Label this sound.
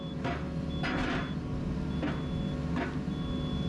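mini excavator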